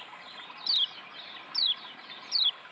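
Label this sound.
white-eye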